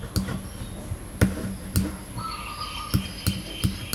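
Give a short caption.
Computer mouse clicking: about ten sharp, irregular clicks while nodes are picked from a menu and connected, over a faint steady hum.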